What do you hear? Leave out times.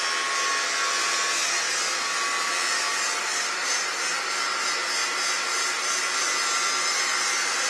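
Handheld angle grinder with an abrasive cutting disc cutting through a steel bar, with a high whine.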